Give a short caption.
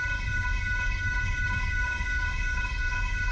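Railroad crossing warning bell ringing steadily as the crossing signals flash, a sign that the crossing has been activated for an approaching train. Under it is a steady low rumble.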